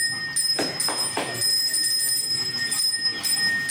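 A pooja bell rung continuously during Hindu worship: a steady high ringing kept going by rapid strokes, with a few sharper strokes about a second in.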